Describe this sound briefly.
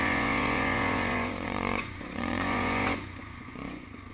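Yamaha Raptor 660R quad's single-cylinder four-stroke engine revving hard, pitch climbing and dropping with the throttle and gear changes.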